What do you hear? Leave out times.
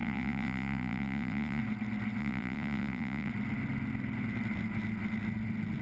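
Tricopter's electric motors and propellers buzzing steadily, heard from the camera on board.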